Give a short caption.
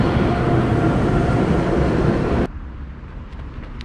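Loud, steady wind and road noise on a camera microphone moving along a street.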